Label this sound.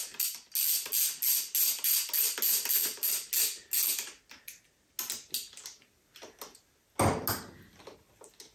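ratchet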